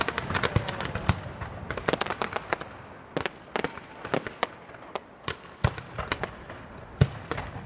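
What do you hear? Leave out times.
Fireworks display.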